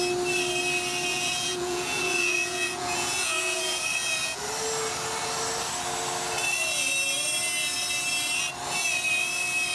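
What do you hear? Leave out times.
Porter-Cable plunge router running at speed, its straight bit routing a circular hole in plywood around a hole template. A steady high motor whine sits over the hiss of the cut and wavers as the bit bites.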